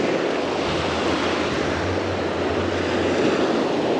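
Surf breaking and washing up the sand in a steady rush.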